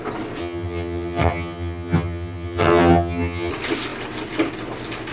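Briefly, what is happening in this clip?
Scattered kitchen knocks and clatter from things being handled.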